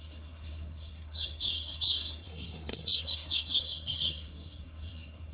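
Small songbirds chirping: fainter chirps throughout, building to a quick, louder run of high chirps in the middle, with one sharp click about two and a half seconds in.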